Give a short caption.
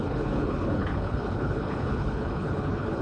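Alstom Citadis tram running along its track, heard from inside at the front of the car: a steady rumble of wheels on rails and running gear.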